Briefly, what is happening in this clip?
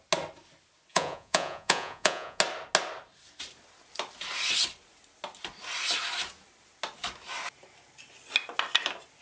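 Hand-cranked eggbeater drill boring into pine, a steady grinding rasp in two long spells.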